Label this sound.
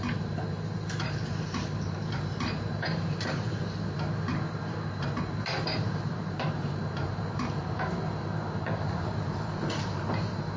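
spoon stirring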